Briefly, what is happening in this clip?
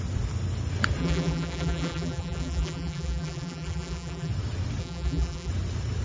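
Small handheld fireworks burning with a steady fizzing hiss.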